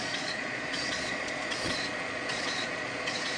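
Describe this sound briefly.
Bondtech BMG extruder's stepper motor whining steadily while it rapidly retracts and pushes filament back and forth in a retraction torture test.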